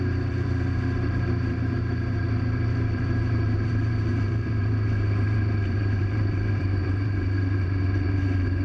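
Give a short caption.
1998 Triumph Sprint 900's three-cylinder engine running at a steady cruise under the rider.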